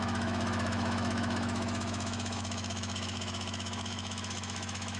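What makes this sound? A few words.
plasma cutter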